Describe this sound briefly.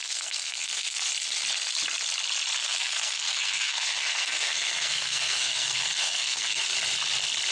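Pork chops frying in hot oil in a pan.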